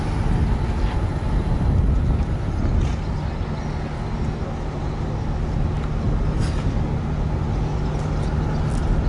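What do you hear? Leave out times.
A large engine drones steadily at a low pitch, over a rough, uneven low rumble.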